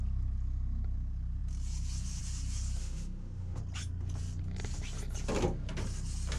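Charter boat's engine running with a steady low drone, with stretches of high hiss coming and going over it and a few sharp clicks and knocks in the second half.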